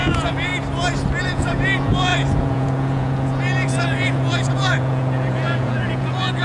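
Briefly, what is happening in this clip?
A steady, low engine hum running throughout, with two stretches of distant voices over it.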